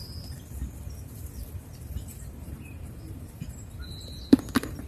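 Near quiet, with a few faint, short, high bird chirps. A couple of sharp clicks come about four and a half seconds in.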